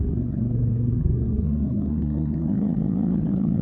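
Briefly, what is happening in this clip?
Triumph Scrambler 1200 XC's 1200 cc parallel-twin engine running under way, heard from the rider's seat. The engine note climbs under acceleration and drops back sharply at each gear change, several times, with steadier cruising stretches between.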